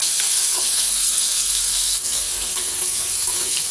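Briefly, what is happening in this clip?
Potatoes and carrots sizzling steadily in hot oil in a kadai as they fry together.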